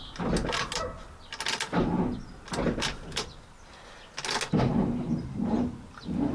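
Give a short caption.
Irregular metal clanks, knocks and scrapes of hand work dismantling an old Tatra truck's battery box and steering column.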